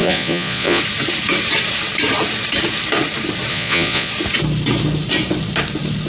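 Sliced onions and whole spices sizzling in hot oil in an aluminium pressure cooker. A metal spatula stirs them, clicking and scraping irregularly against the pot.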